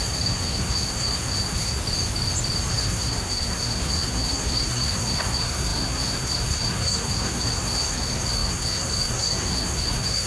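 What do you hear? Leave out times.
Crickets chirring steadily in a fast, even pulse.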